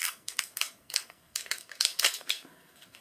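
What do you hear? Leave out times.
Sharp plastic clicks and crackles from the sealed cap of a small Bath & Body Works Wallflowers fragrance refill bottle being twisted and pried at to break its seal.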